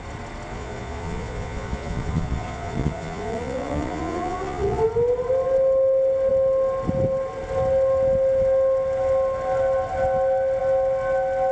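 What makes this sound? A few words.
warning siren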